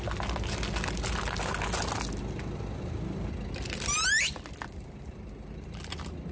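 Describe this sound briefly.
A Ford car's engine running low under its tyre, with scattered cracking and a stretch of crackling and crunching as objects are crushed under the wheel. A brief rising squeal.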